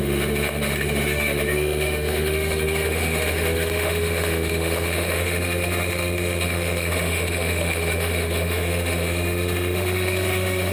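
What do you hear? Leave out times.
Joyner dune buggy's engine, breathing through a Weber 45 DCOE carburettor and a big-tube header, running steadily while driving across sand.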